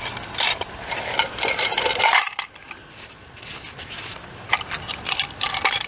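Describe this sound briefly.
Tin can and its bent wire stove parts handled by hand.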